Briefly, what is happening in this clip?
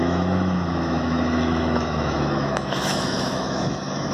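Old Chevrolet truck's engine running as the truck pulls away and drives off, its pitch climbing and dropping several times through the gear changes.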